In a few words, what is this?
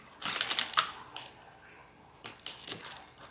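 handling noise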